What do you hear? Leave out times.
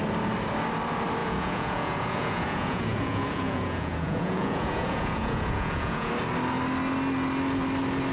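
Vehicle engine revving hard while driving fast over sand. Its pitch climbs, drops back and climbs again, as with gear changes, over a steady rush of tyre and wind noise.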